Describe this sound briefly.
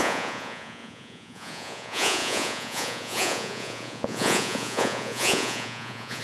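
R/C monster truck driving around a freestyle course: motor and tyres whirring in swells as it accelerates, with repeated sharp knocks and clatters from landings and ramp hits on the concrete, echoing in a large hall. A steady low hum runs underneath.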